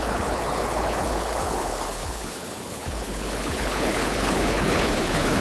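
Surf breaking and washing up the beach in a steady rush of water, easing off about halfway through and building again.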